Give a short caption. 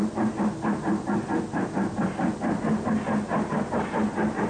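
Steam locomotive working hard: a quick, rhythmic chuffing from the exhaust with hiss.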